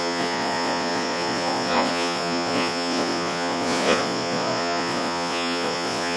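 A steady, high-pitched insect drone in the background, with a few short sharp clicks about two and four seconds in.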